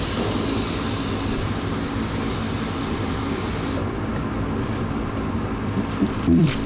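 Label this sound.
spray gun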